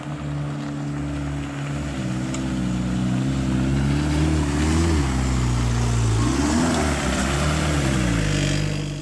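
VW Westfalia camper van's rebuilt AAZ turbo-diesel engine running as the van drives slowly past on a gravel track, its pitch rising and falling a few times. The sound cuts off suddenly near the end.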